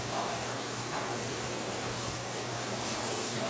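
Steady hiss with a low, even hum under it: lecture-room background noise with no speech.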